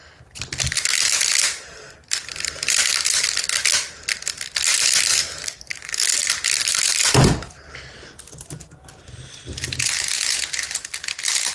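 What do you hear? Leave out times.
Square-1 puzzle being turned fast.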